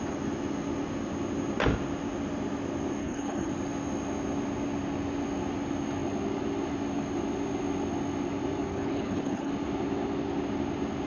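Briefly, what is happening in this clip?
Bombardier TRAXX (Class 185) electric locomotive standing with its auxiliaries running: a steady electrical hum with a pulsing drone from the cooling blowers.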